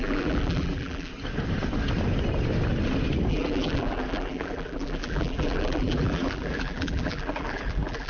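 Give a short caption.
Mountain bike descending a dirt singletrack: wind buffeting the helmet-camera microphone over the tyres rolling on dirt, with frequent short rattles and knocks from the bike over bumps.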